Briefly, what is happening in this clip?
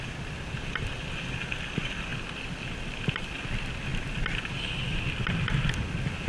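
Mountain bike riding down a packed-dirt trail: steady tyre rumble on the dirt with the bike rattling, and frequent sharp clacks as it hits bumps.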